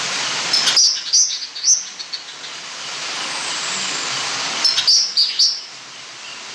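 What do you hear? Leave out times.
A caged songbird giving about seven loud, short bursts of rapid high notes at irregular intervals, over the steady hiss of running tap water played to it as 'therapy'.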